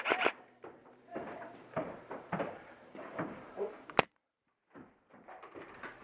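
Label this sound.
airsoft rifle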